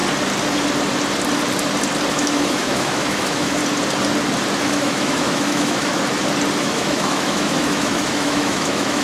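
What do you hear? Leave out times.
Steady rush of water circulating in a marine aquarium, with a constant low hum from the tank's pump.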